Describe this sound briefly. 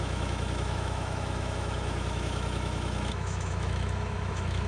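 Swaraj 963 FE tractor's three-cylinder diesel engine running steadily while it powers the hydraulics of its mounted backhoe loader.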